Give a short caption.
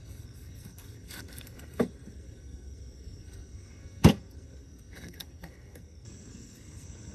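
Outdoor ambience with a low wind rumble and a steady insect drone. Several sharp knocks, spread apart.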